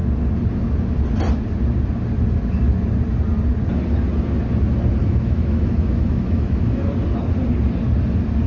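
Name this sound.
spatula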